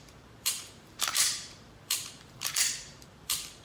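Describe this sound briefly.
Semi-automatic pistol dry-fired with a laser training cartridge in the chamber: a sharp trigger click.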